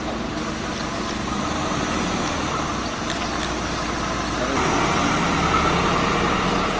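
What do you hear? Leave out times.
Police vehicle engines running as the vehicles drive slowly along a street, with people's voices in the background.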